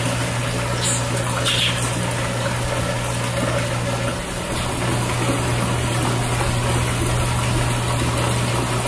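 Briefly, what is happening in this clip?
Old Craftsman King-Seeley bench drill press running: a steady low electric-motor hum under a constant whirring rush from the belts and pulleys. The owner is trying to trace what causes this noise.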